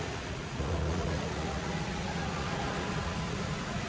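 Steady rush of water from an indoor wall waterfall spilling into a fountain pool, over a low steady hum.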